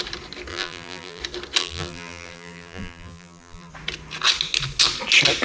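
Light clicks and scrapes of a screwdriver turning bolts into a plastic air-intake adapter plate on a gas blower. About four seconds in come a quick run of louder clicks as small metal parts are handled.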